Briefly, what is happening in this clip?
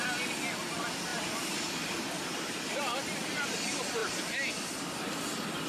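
Outdoor ambience of a station crowd: scattered voices of people talking over a steady low rumble.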